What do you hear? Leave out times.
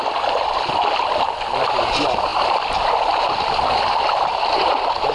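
Shallow river water rippling steadily over a stony bed.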